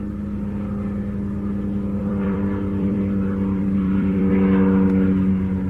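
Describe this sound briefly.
Propeller drone of a single-engine Cessna 208 Caravan-type plane flying overhead.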